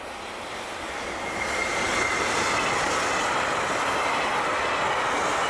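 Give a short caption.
An electric train passing at speed.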